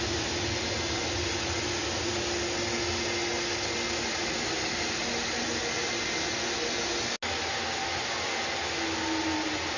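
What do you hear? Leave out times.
A floor grinding machine fitted with sanding pads runs steadily, sanding down bubbles in the first coat of an epoxy floor. It gives a loud, even hiss with a faint hum.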